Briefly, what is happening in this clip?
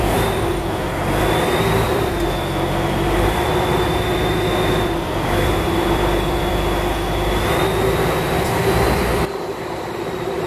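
River cargo boat's engine running steadily.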